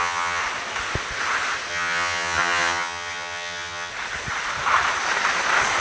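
Skis sliding and scraping over snow in swells that come and go, with wind on the microphone.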